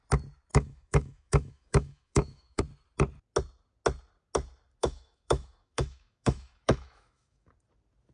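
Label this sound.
axe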